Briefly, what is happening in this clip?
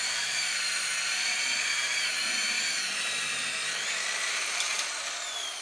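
Electric rotary polisher with a foam pad buffing car clear coat: a steady motor whine that wavers slightly as it works the paint.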